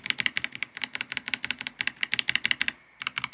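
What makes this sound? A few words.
mechanical keyboard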